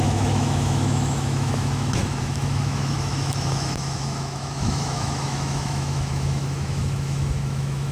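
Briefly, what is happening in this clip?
IC CE school bus engines running steadily as the buses idle and move off.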